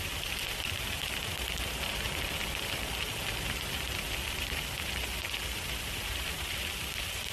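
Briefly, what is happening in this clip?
Steady hiss with irregular sharp crackles and pops scattered through it, over a low hum, the kind of crackling ambience track laid over a subliminal.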